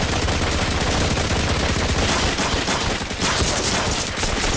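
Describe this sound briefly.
Sustained automatic gunfire, a dense unbroken stream of shots.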